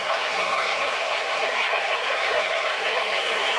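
O gauge electric model trains running on three-rail tinplate track: a steady rattle and whir of metal wheels on the rails and the locomotive motors.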